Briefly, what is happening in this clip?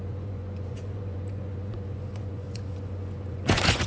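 Plastic snack bag crinkling in three spells of sharp rustles, with some crunching as the snack is eaten, over a steady low electrical hum.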